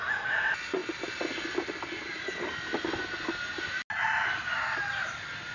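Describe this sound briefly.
Chickens clucking in quick short calls.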